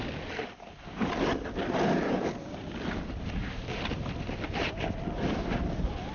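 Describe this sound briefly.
Wind rushing over the microphone with the scrape of a snowboard's edges over packed groomed snow as it carves downhill.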